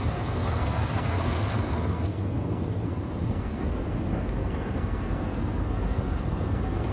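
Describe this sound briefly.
Express tunnel car wash machinery running around the car on the conveyor: a steady low rumble and rush of wash noise.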